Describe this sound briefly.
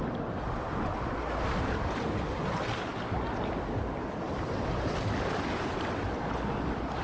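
Rushing, splashing water of a water-park rapids ride heard close up from an inflatable raft, steady throughout with louder surges of splashing now and then.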